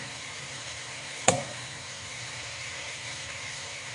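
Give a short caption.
Chicken pieces and tomatoes frying in oil in a metal karahi pan: a steady sizzle.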